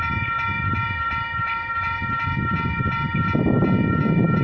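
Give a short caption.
Level crossing warning bells ring steadily with a fast repeating pulse throughout.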